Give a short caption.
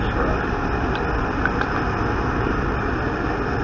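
A bullet mold being tapped with a wooden stick while casting lead bullets.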